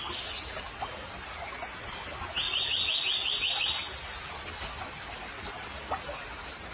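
A bird's short, high-pitched trill of about eight quick notes, over a steady background hiss.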